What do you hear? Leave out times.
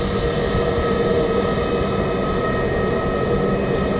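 Airbus A320neo's twin jet engines at taxi idle: a steady hum with a few held whining tones, growing gradually louder as the airliner taxis closer.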